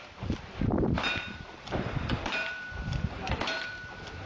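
Gunshots about a second apart, each followed by the ringing clang of a hit steel target plate; the loudest shot comes about a second in.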